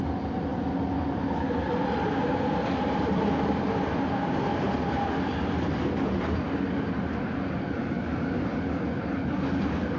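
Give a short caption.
Bombardier Innovia ART 200 train running at speed, heard from inside the car: a steady wheel rumble under the hum of its linear induction motors, a distorted motor noise.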